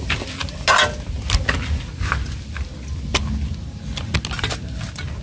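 Irregular clicks and knocks from the camera being handled, the loudest about half a second in, over a low wind rumble on the microphone.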